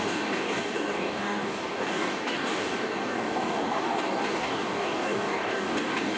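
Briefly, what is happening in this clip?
Freight train of tank cars rolling steadily past a level crossing: a loud, even rumble of steel wheels on the rails.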